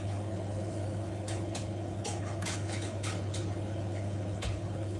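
A perforated metal skimmer clicking lightly against an aluminium cooking pot as pieces of mutton are lifted out of the broth. There are about eight clicks, starting about one and a half seconds in, over a steady low hum.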